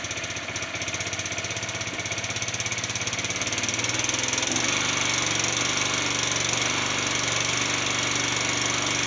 Sound effects > Other mechanisms, engines, machines
ohv gov over take1
Small OHV motor starting and holding varying RPMs. Not a very good take as it was raining outside and i had to run the thing in the garage. I'll retry outside later. Recorded with my phone.
shut-off, rev, starting, four-stroke, motor, stop, shutoff, run, lawnmower, fourstroke, idle, start, lawn-mower, rev-hold, machine, revving